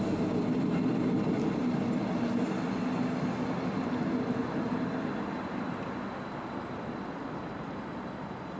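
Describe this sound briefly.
Thurbo Stadler GTW electric multiple unit rolling along the platform and past.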